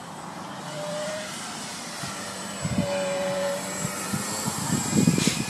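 Engine of a radio-controlled Yak 54 aerobatic model plane running as it makes a low pass, growing louder about halfway through and dropping in pitch as it goes by. Wind buffets the microphone near the end.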